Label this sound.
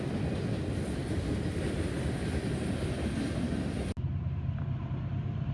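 freight train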